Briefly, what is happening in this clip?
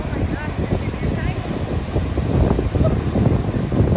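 Strong wind buffeting the microphone over the steady wash of large waves breaking against shoreline rocks.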